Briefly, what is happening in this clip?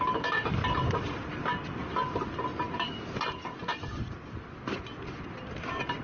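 Metal poles clinking and knocking against each other as they are handled and pulled from a carry bag: a string of sharp, ringing metallic clinks.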